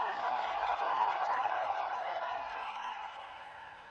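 Audience applauding and cheering, swelling up at the start and slowly dying away.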